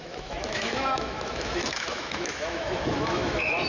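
Players and crowd shouting in an echoing indoor inline hockey rink, with a few sharp clacks of sticks and puck against the floor and boards.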